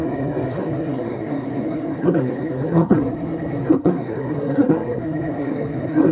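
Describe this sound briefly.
Stepper motors of a home-built CNC router driving the gantry along its Y-axis lead screws at a feed of 1680 mm/min: a steady whine of several tones.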